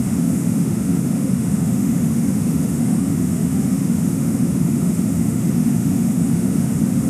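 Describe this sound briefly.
River rapids rushing: a steady, even roar of water, heaviest in the low range, that stays at the same level throughout.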